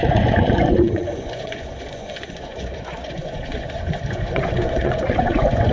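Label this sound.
scuba bubbles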